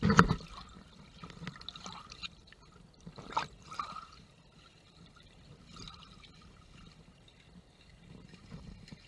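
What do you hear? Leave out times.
Muffled underwater water noise picked up by a GoPro in its waterproof housing, with about six sharp knocks or splashes scattered through it.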